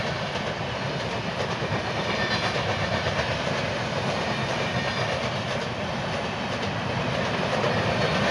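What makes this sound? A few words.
train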